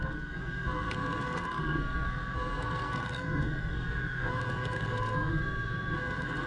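CNC mill-turn machine drilling holes in a cast iron brake rotor with a Kennametal HPR carbide drill. A steady spindle whine runs throughout, and a cutting note comes in for just under a second at a time, about every one and a half seconds, as the drill goes in hole after hole.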